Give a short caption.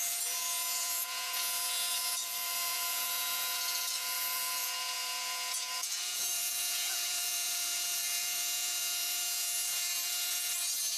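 Industrial wood planer running and planing pine boards fed through its rollers: a steady whine over a dense, continuous rush of cutting noise.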